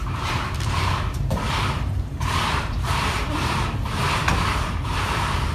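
Stage front curtain being drawn open, its fabric and track carriers swishing in even pulses about one and a half times a second, over a steady low hum.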